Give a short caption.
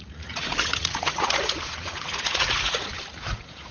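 A hooked fish splashing and thrashing at the water's surface beside a boat as it is scooped up in a landing net, with water sloshing and spattering.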